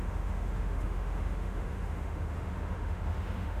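Low, steady rumble of car engines and running gear from cars moving slowly through tight turns.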